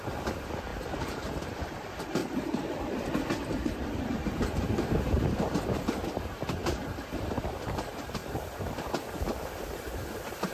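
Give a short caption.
Passenger coaches of a steam-hauled train rolling along the track, the wheels clicking over rail joints over a steady rumble, heard from the open end platform of a coach.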